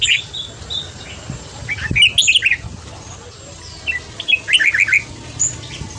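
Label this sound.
bulbul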